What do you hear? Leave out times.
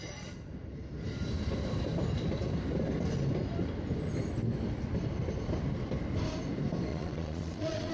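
Amtrak passenger train's locomotive air horn sounding a long sequence of blasts with a few short breaks as the train approaches.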